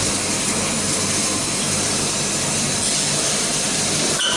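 Open oven running with a steady hiss while a tray of empanadas bakes, with a short, sharp knock near the end.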